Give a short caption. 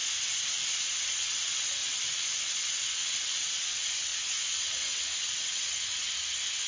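Pressure cooker venting steam.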